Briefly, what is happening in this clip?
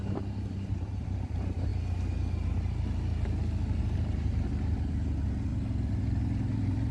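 CFMoto CFORCE ATV engine running at low cruising speed on a dirt track.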